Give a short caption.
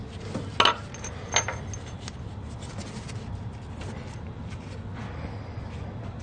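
Metal clinks and light rattling from a Nissan QG18DE exhaust camshaft sprocket and its timing chain being handled and seated by hand, coming in a few short clusters of sharp clicks.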